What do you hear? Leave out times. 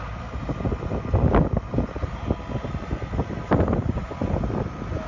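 John Deere 280 skid steer's 4.5-litre four-cylinder Powertech diesel running steadily as the loader drives and raises and lowers its bucket.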